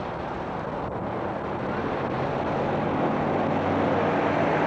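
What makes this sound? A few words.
vehicle engine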